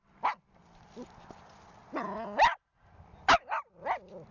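Small long-haired dog barking excitedly at an opossum: about six short, sharp barks at uneven intervals, with a drawn-out whining cry running into one bark about halfway through.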